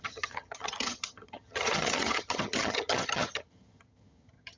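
Paper takeout bag crinkling and rustling as its folded top is handled and unrolled, a dense crackle that stops about three and a half seconds in.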